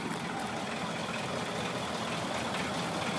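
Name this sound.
truck engine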